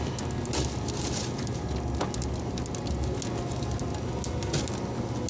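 Split wood sticks being laid onto burning charcoal in a steel smoker firebox: a knock about half a second in and another a little later as logs go down, with scattered crackling clicks over a steady low hum.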